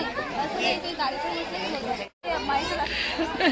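Several people talking over one another in lively, overlapping chatter, with the sound cutting out completely for a moment a little past halfway.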